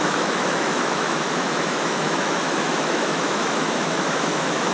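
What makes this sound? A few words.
stream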